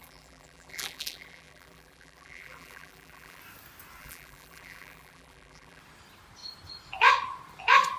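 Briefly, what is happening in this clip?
Outdoor birdsong: several wild birds chirping and whistling throughout.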